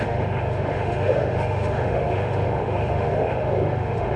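Underwater pool sound picked up through a submerged camera: a steady low hum and dense hiss, with scattered faint clicks and taps from players moving through the water.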